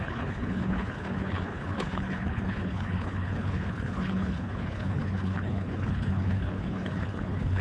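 City street ambience: a steady wash of traffic noise with a low engine drone under it and a few scattered sharp ticks.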